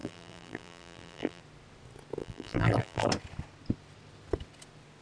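Handling noise from gluing plywood cabinet parts on a workbench: scattered light clicks and taps, with two louder scraping bursts about two and a half seconds in.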